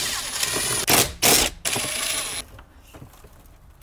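Ridgid 18V cordless impact driver spinning out the 10 mm bolts that hold the factory radio in the dash, with a high motor whine and two short loud bursts of hammering about a second in. It stops after two and a half seconds, leaving light clicks and rattles of the loosened metal radio chassis being handled.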